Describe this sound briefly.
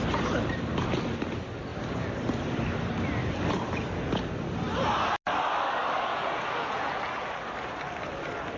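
Tennis stadium crowd murmuring during a rally.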